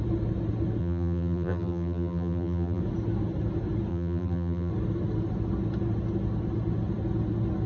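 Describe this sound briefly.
Cabin drone of a Boeing 777-300ER's GE90-115B turbofan engines running steadily at low power while the airliner taxis, heard from a window seat.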